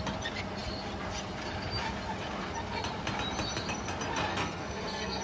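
Demolition machinery working concrete rubble: diesel engines run steadily, with frequent irregular clanks and crunches of broken concrete.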